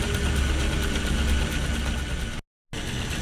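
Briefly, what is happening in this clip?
Small electric motor of the ROKR LKA01 wooden steam traction engine model running steadily, driving its gear train.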